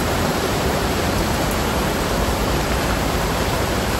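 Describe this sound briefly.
Steady rain falling, an even hiss of drops.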